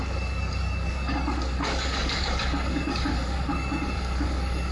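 Tata Hitachi excavator's diesel engine running steadily, a low continuous hum under a noisy mix of machine sound that grows brighter about two seconds in.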